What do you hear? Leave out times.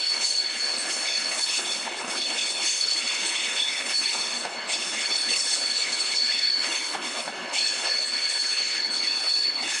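A Class 390 Pendolino electric train runs past with its wheels squealing.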